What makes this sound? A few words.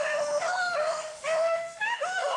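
beagle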